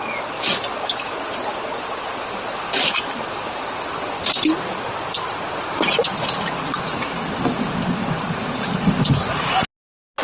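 Steady high-pitched insect drone, with scattered sharp clicks and taps over it. The sound cuts out briefly near the end.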